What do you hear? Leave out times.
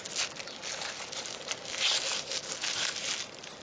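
Cardboard knife box being handled and the folding knife slid out of it and its wrapping: rustling, scraping and crinkling of cardboard and wrapping material.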